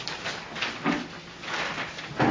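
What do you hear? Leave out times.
Paper handouts rustling and being shuffled as people pick sheets off piles on a desk.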